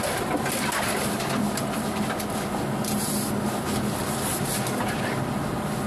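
Subaru Forester's flat-four engine humming steadily at low speed, heard inside the cabin, with a few sharp knocks and rattles as the car bumps along a snowy track, the loudest about half a second in and again near the end.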